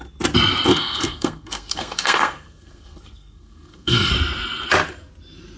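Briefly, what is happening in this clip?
Small irregular clicks and taps of a screwdriver and fingers working cable links into the terminal block of a dishwasher's electrical panel, with several louder handling rustles in between.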